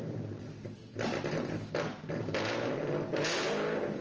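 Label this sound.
car engine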